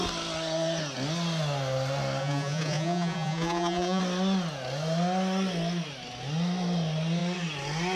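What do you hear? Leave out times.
Top-handle chainsaw running at high revs and cutting through a conifer trunk, its engine note rising and falling again and again as the throttle is worked.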